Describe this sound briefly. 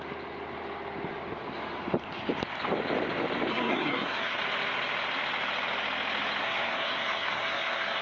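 2000 International 2574 dump truck's diesel engine idling steadily.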